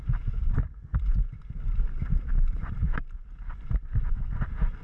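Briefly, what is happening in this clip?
Mountain bike descending a rocky dirt trail, heard from a rider-mounted camera: wind buffeting the microphone in a heavy rumble, the tyres rolling over dirt and rock, and frequent knocks and rattles as the bike hits bumps.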